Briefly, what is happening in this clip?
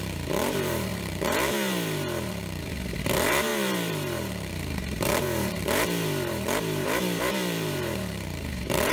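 Yamaha MT-07 parallel-twin engine through an SC Project aftermarket exhaust, revved repeatedly from idle.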